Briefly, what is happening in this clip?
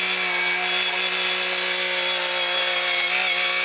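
Kubota compact tractor's diesel engine running steadily while its front loader is worked.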